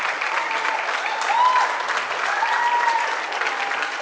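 Audience applauding steadily, with a few voices calling out over the clapping between about one and three seconds in.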